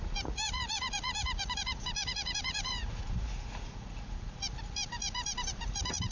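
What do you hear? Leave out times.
Ferret dooking.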